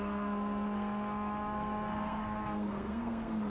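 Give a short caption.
In-cabin sound of a Suzuki Swift Cup race car's four-cylinder engine at full throttle.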